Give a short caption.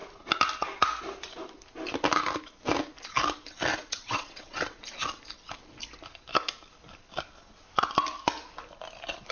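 Hard clear ice being bitten and chewed.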